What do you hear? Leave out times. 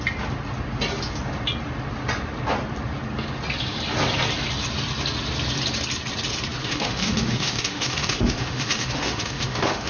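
Running water in a kitchen, a steady rushing hiss with a few sharp knocks of cookware.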